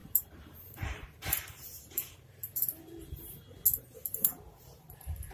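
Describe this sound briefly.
Irregular light clicks and rustling from hands working macrame cord and plastic beads, with a faint low hum underneath.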